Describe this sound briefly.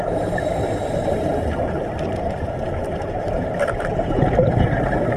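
Underwater sound of scuba diving: a steady bubbling, gurgling noise.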